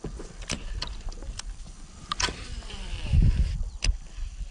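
Fishing tackle being handled: a series of sharp clicks and light knocks from a baitcasting rod and reel, with a brief hiss that cuts off suddenly and a dull thump about three and a half seconds in.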